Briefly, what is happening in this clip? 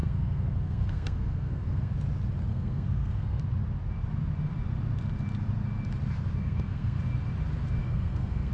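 Steady low rumble of a car engine running, with a few light clicks.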